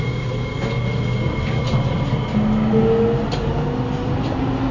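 Kawasaki Nippon Sharyo C751B metro train's echoey traction motors running under the car, their whine slowly rising in pitch over a steady low hum. Tones shift in steps around the middle, with light ticks from the wheels on the rails.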